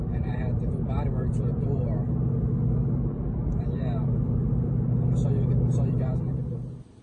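Steady low engine and road hum inside a moving car's cabin. It cuts off suddenly near the end.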